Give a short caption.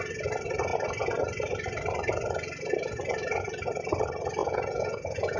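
Motorized outrigger boat's engine running steadily while underway, with a rough, irregular rush of water and air over it.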